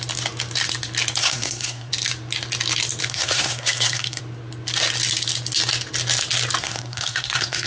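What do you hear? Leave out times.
Magic.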